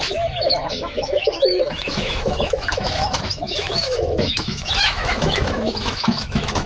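Domestic pigeons cooing repeatedly, with short wing flaps as they crowd and bathe at water basins.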